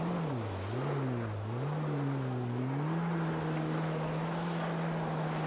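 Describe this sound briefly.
2017 Kawasaki SX-R 1500 stand-up jet ski's four-cylinder four-stroke engine running under way, with water rushing past the hull. The revs hold high.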